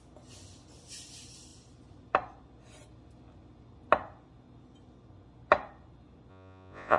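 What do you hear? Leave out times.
Chef's knife slicing thin slices off an avocado half and knocking on a wooden cutting board.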